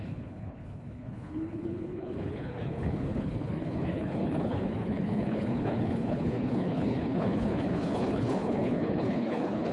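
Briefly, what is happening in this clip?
New York City subway train pulling out of the station.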